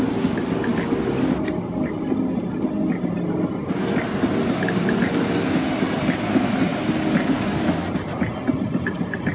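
A car's engine running steadily, a rough low sound with no clear revving.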